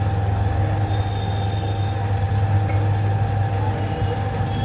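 A steady low mechanical hum with a faint constant whine above it, over the even noise of an outdoor street.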